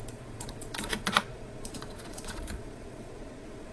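Computer keyboard keys pressed in short irregular runs, with a bunch of clicks about a second in, over a low steady hum.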